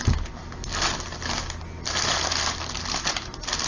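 Clear plastic bag crinkling in irregular bursts as a jersey wrapped in it is handled.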